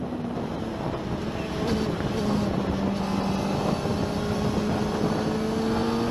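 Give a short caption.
Racing sidecar outfit's engine heard from on board at full race pace.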